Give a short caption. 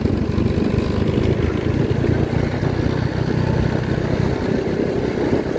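Motorcycle engine running while riding along a road.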